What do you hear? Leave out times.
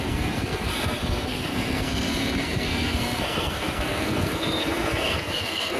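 Wind rumbling on the microphone of a camera riding along on a moving bicycle, with road traffic in the background.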